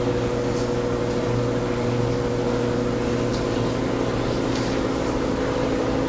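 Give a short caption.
Steady mechanical hum made of several low, even tones that do not change, with a few faint clicks over it.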